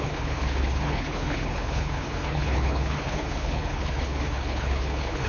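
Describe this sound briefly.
JR Shikoku 1500-series diesel railcar pulling out of the station under power, its diesel engine giving a steady low drone.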